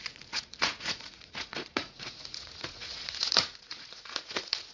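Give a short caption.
Plastic bubble wrap crinkling as it is handled and cut open with scissors, with scattered sharp clicks.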